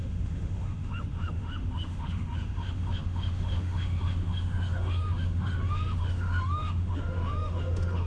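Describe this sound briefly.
A flock of birds calling.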